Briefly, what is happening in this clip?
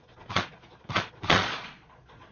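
Cordless brad nailer firing brads into a pine cross brace: about five faint, sharp shots at uneven intervals.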